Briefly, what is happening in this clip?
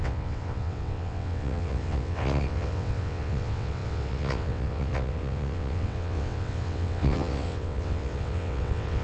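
Caterpillar 320D excavator's six-cylinder diesel engine running with a steady low drone. About seven sharp knocks are scattered through it as the bucket works in broken rock.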